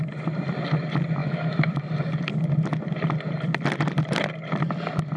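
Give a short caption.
Mountain bike riding fast down a dirt singletrack: a steady low tyre and wind rumble with frequent sharp knocks and rattles as the bike hits roots and bumps.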